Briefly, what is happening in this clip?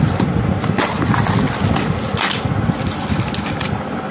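Hands handling firecracker packs wrapped in red cellophane, pulling them out of a cardboard box and laying them on a tiled floor: crinkling plastic, rustling cardboard and light taps and scrapes.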